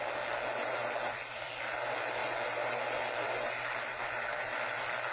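Homebrew 80 m AM receiver hissing with static and band noise through its speaker, over a steady low hum.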